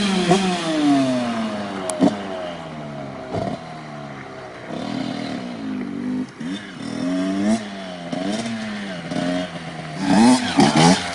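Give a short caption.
Honda CR85 85cc single-cylinder two-stroke dirt bike engine. It revs loud as it passes close by, its pitch falling as it pulls away, and fades to a distant drone.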